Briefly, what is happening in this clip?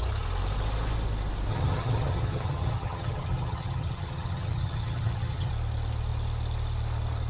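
Cessna 172S's fuel-injected Lycoming four-cylinder engine starting.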